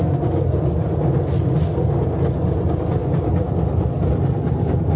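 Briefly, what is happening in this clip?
Mine train running through the tunnel, heard from inside a riding car: a loud, steady rumble and rattle, with a few brief sharper clatters now and then.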